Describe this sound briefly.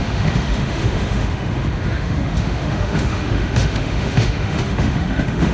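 Empty Norfolk Southern coal cars rolling past, steel wheels clicking over the rail joints over a steady low rumble.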